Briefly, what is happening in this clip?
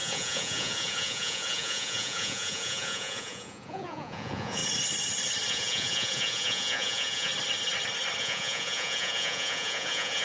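Metal lathe turning a cast-iron car brake disc, the cutting tool shearing off iron chips with a steady harsh metallic scraping.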